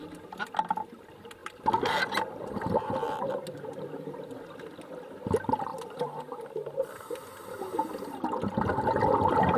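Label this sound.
scuba bubbles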